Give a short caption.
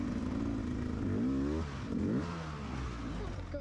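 Enduro motorcycle engines being ridden off-road, the engine note rising and falling again and again as the throttle is opened and closed through tight hairpin turns.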